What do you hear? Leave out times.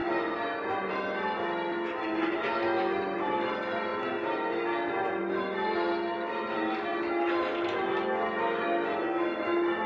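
Church tower bells being change rung: a continuous, even run of bell strikes.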